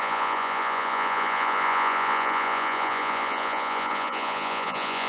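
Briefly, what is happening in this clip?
Steady hiss-like street noise picked up by a home security camera's microphone, with a car driving past on the street.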